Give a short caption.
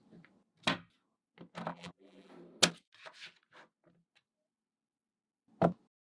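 Small neodymium magnet balls clicking sharply against each other in quick runs as strips and blocks of them are snapped into place, with short pauses between runs.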